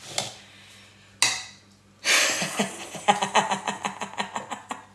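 A woman laughing: a run of quick breathy pulses lasting a couple of seconds, after a short sharp breath.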